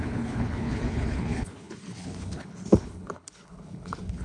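Steady background hiss with a low hum that drops away suddenly, then returns; a single sharp click about three seconds in.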